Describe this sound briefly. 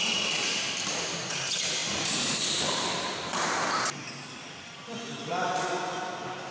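Badminton doubles play: sharp racket hits on the shuttlecock at irregular intervals and players' footsteps on the court, echoing in a large hall, over steady chatter and calls from spectators.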